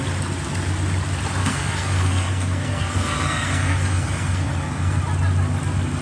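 Small boat's outboard motor running steadily across the water, a constant low hum, with faint distant voices over it.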